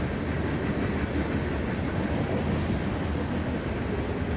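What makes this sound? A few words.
freight train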